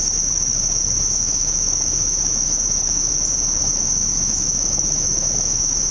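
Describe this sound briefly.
A steady chorus of insects trilling, one unbroken high-pitched drone.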